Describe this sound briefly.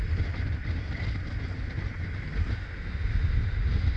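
Wind buffeting the microphone of a camera mounted on a moving car's roof, over a steady low road rumble.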